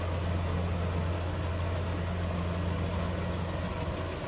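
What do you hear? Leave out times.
Kubota rice combine harvester running steadily as it cuts and threshes rice: a continuous diesel engine hum with the clatter of the machinery.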